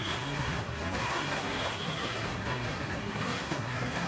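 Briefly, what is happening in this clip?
Freight train of tank wagons rolling past, a steady loud rumble and clatter of wheels on the rails.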